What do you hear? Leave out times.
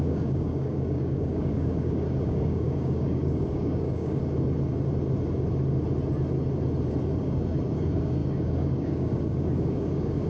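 Jet airliner cabin noise while airborne after takeoff: a loud, steady low drone of the engines and airflow with a constant hum underneath.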